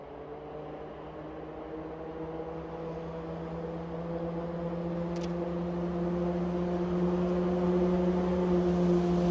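Snowplow locomotive's diesel engine approaching, its steady drone growing louder as it nears. A single sharp click comes about five seconds in.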